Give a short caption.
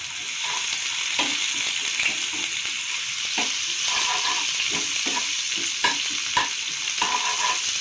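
Sliced onions sizzling in hot oil in a nonstick pan, with a spatula scraping and tapping against the pan as they are stirred.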